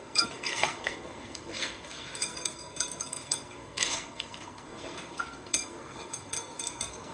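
Washed rice being tipped and scraped by hand from a glass bowl into a pressure cooker: faint scattered clinks of glass against the metal pot, with a few short scraping rushes.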